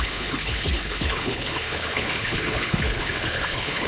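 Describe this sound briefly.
Water trickling and splashing around a small boat, a steady noisy wash with scattered soft low knocks.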